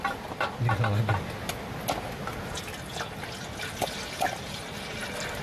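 Water poured from a plastic bottle into an aluminium cooking pot, splashing into the pot. Several sharp clicks and knocks from the pot and bottle being handled break in, the loudest about four seconds in.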